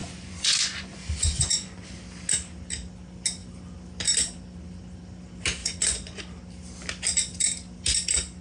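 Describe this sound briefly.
Irregular metal clicks and clinks as a carbon fiber air bottle is handled and screwed into the metal bottle adapter of a PCP air rifle, over a steady low hum.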